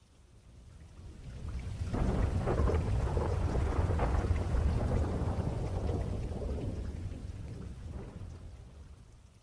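A long, deep roll of thunder with rain, swelling over the first two seconds and dying away near the end.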